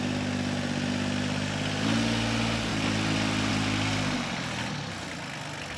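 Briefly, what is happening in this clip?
Kubota L2050 tractor's three-cylinder diesel engine running as the tractor drives closer, growing louder.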